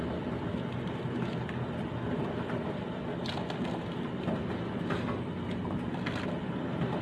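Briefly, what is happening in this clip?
Steady rush of a gas stove burner under a simmering pot of soup, with scattered light clinks and scrapes of a metal ladle against the bowl and the stainless steel pot.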